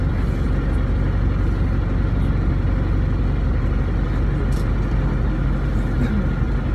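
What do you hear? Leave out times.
Canal tour boat's engine running with a steady low drone, heard on board as the boat cruises along.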